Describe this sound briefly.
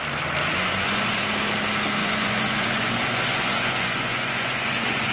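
Fendt and Zetor tractor diesel engines running hard under load as they pull a stuck truck out of the mud.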